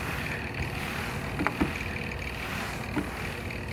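Steady low background noise, a faint rumbling hum, with a couple of soft ticks partway through.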